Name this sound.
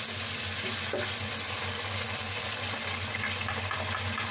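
frying pan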